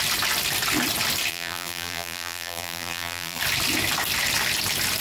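Breaded chicken wings deep-frying in a wok of hot oil: a steady sizzle with fine crackling.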